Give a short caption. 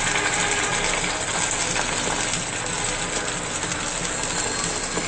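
Hot oil sizzling steadily in an aluminium pan as a blended spice paste is scraped in from a blender jar.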